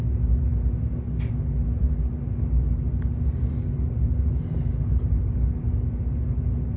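Steady low hum and rumble of room noise, with a few faint, brief high sounds about one, three and four seconds in.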